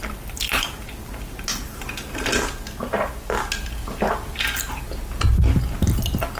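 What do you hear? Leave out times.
Biting and chewing small crunchy Kitty Cookies, with many short, irregular crunches.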